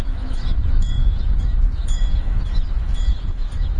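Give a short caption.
Train passing close by: a steady low rumble.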